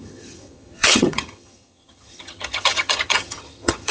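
Plastic toy soft-dart pistol: one loud, sharp, shot-like snap with a short ring about a second in, then a quick run of small plastic clicks near the end as the gun is worked by hand.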